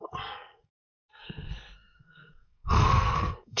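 A man sighing: a faint breath in, then a louder, breathy exhale lasting under a second near the end.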